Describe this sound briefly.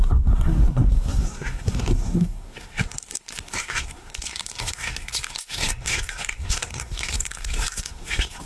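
Slime squeezed and stretched right on a microphone.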